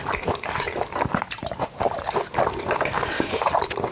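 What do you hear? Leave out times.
Close-miked chewing and wet mouth sounds of someone eating jackfruit, with many irregular small clicks.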